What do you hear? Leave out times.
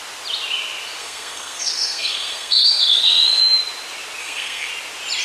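Wild songbirds calling, probably laid over the picture as forest ambience.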